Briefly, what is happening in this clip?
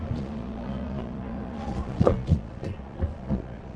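Scattered sharp knocks and clanks over a steady low hum, heard from inside a small car's cabin on a ferry's vehicle deck.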